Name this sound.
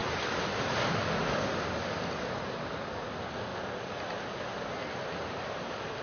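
sea waves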